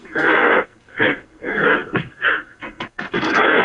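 A man breathing hard, with about six audible breaths in and out, winded from a hopping footwork drill.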